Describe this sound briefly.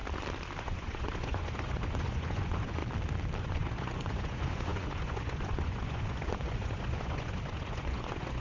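Heavy rain falling steadily, a dense hiss of countless drop ticks.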